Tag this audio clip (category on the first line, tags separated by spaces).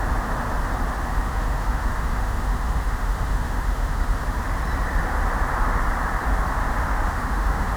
Soundscapes > Nature
meadow soundscape natural-soundscape phenological-recording alice-holt-forest raspberry-pi nature field-recording